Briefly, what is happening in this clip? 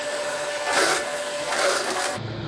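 Industrial sewing machine stitching denim in several short runs over the steady hum of its motor.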